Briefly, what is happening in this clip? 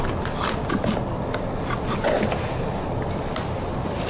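Irregular small clicks and knocks from an 1858 Remington cap-and-ball revolver being handled during reloading, the cylinder and its parts worked by hand.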